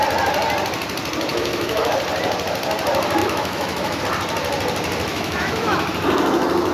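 A dense crowd of voices in a busy street, over a steady, rapid mechanical rattle.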